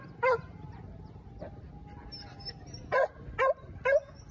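Hunting dog barking: two quick barks at the start, then a pause, then three more barks about half a second apart.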